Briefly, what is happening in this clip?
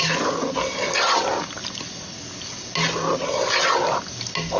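Wooden spatula stirring a thick dried-anchovy and aubergine curry in a nonstick pan: several sweeping, scraping strokes through the gravy, each starting with a sharp knock of the spatula against the pan.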